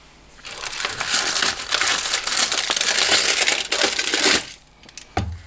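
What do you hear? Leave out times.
A chocolate bar's paper wrapper and gold foil crinkling and tearing as they are opened, in long rustling stretches.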